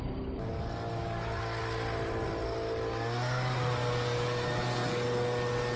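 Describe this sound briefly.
Stihl petrol leaf blower running steadily, blowing air into the gaps under volcanic boulders to flush out a mink.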